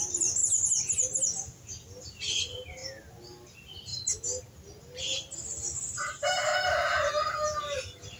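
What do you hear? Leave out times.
Birds chirping and twittering, over a steady series of low repeated calls.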